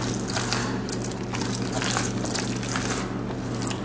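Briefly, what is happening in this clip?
A hand in a thin plastic glove squishes and kneads a soft mashed tomato mixture on a plate, making faint wet squelching with small clicks. A low steady hum runs underneath.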